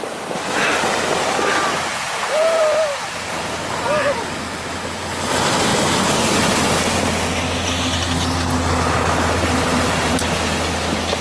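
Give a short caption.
Sea surf breaking on the shore and washing back.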